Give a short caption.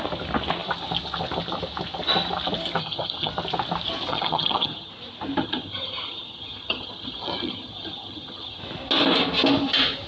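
Water boiling in a metal kadai while a steel ladle sloshes and scrapes through it, lifting out leaf-wrapped fish parcels.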